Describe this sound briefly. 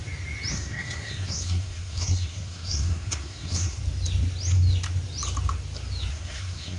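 A bird calling from the surrounding trees.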